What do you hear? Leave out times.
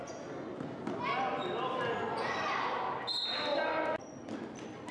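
A basketball dribbling on a hardwood gym floor under the voices of players and spectators calling out, all echoing in a large gymnasium.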